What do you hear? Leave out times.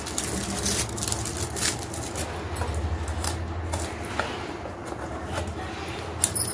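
Aluminium foil crinkling and rustling in short spells as it is folded and pressed around a cardboard disc, with scattered small clicks and taps.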